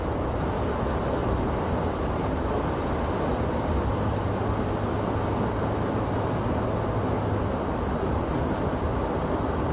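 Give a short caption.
Steady road noise inside a moving car: tyres running on a wet, slushy highway, with the engine's low drone underneath.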